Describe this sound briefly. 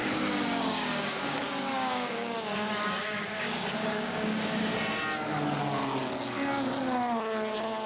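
Race cars passing one after another through a corner, their engine notes overlapping and sweeping up and down in pitch as each car comes by.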